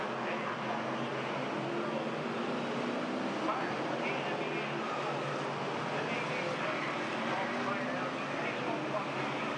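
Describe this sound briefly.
Several F1 stock car V8 engines running hard as a pack of cars laps the oval, a steady, dense racket, with indistinct voices mixed in.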